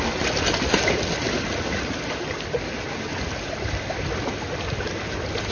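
Sea water washing and trickling among shoreline rocks, a steady rushing noise with a faint click about a second in.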